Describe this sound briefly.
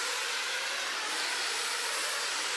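Small two-stroke nitro glow engines of several RC sprint cars running flat out on a dirt oval, a loud continuous buzz whose pitch rises and falls as the cars brake into and power out of the turns.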